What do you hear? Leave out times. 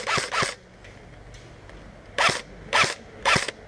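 Airsoft rifle firing: a rapid burst of about six shots.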